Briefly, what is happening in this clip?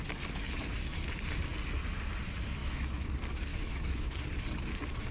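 Wind rumbling steadily on the action-camera microphone, with faint scattered clicks and rattles from the mountain bike rolling over the trail.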